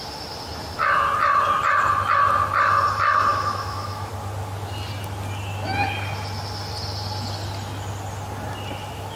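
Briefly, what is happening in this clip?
Great horned owl hooting.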